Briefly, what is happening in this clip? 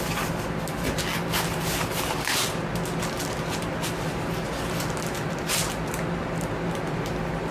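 A vinyl LP in a plastic outer sleeve being slid out of a cardboard mailer: scattered rustles, scrapes and crackles of cardboard and plastic.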